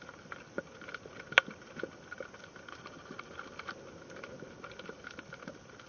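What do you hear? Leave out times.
Underwater ambience heard through the camera: a steady hiss filled with a dense crackle of short clicks.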